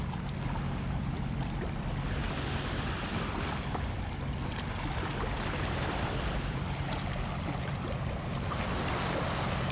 Mare su Piattaforma, suoni di gabbiani e barche
Palermo, Italy